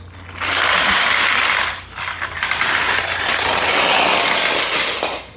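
Battery-powered Thomas TrackMaster toy engine's geared motor whirring with a fast ratcheting rattle, in two bursts, the second one longer.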